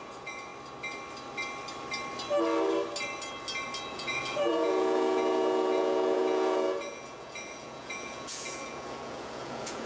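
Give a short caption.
Train moving with a steady track rumble while a bell rings rapidly and steadily.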